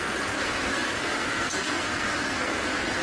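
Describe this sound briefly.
Oil sizzling steadily in a frying pan, too hot: the breaded bass fillets in it are burning.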